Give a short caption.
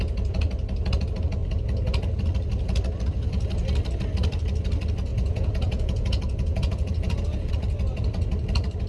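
Motorcycle and scooter engines idling close by, a steady low rumble with a fine rapid ticking on top.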